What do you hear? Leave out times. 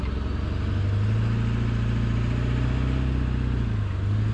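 Pickup truck engine running with a steady low rumble, heard from the driver's window.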